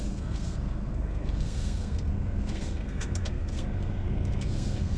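Lorry engine and road noise while driving: a steady low rumble, with a few light clicks a little past halfway.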